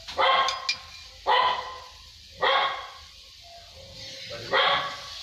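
A dog barking four times, single barks spaced about a second or more apart, loud over a quiet background.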